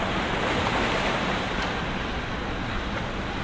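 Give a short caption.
Steady rush of wind and water, with wind buffeting the microphone.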